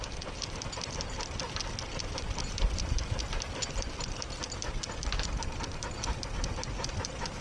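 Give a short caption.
Dog panting as it trots on a leash beside a moving bicycle, over a rapid, steady ticking and a low rumble.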